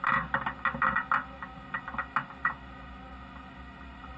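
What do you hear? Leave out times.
Metal knocks and clatter of a tool holder being handled and seated by hand in the spindle of a Fadal VMC 5020A CNC mill.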